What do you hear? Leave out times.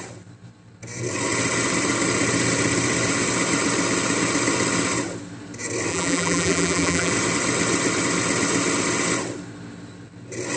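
Electric Singer domestic sewing machine running steadily as it stitches an edge finish on a fabric edge.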